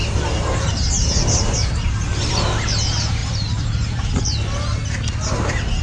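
Birds chirping in quick, high, falling notes, with chickens clucking, over a steady low background rumble.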